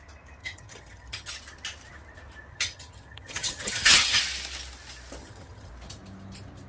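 Sulphur-crested cockatoo at a hanging seed feeder: a run of sharp clicks and clinks from its beak and the feeder, then a brief loud whoosh of wingbeats as it takes off about three and a half seconds in.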